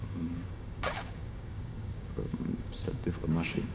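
A pause in a recorded voice played back over a room's loudspeakers: a steady low hum, a short hissy noise about a second in, and brief fragments of voice in the second half.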